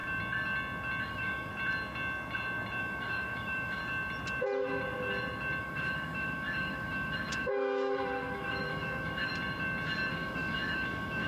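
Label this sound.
train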